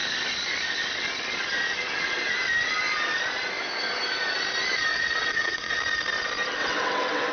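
SNCF TGV Duplex double-deck high-speed train passing, its wheels giving a wavering, high-pitched squeal over the running noise. The sound falls away about three quarters of the way through as the rear power car goes by.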